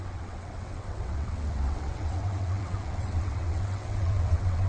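Metro-North diesel locomotive 4908 approaching with a passenger train, its engine making a steady low rumble that grows louder as it nears.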